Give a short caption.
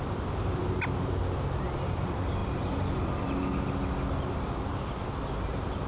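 A steady low hum.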